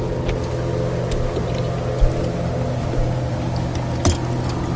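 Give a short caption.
Steady low hum from the bass boat's running electric gear, with scattered knocks on the boat deck.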